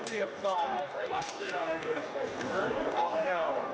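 Background chatter of other people talking in a busy room.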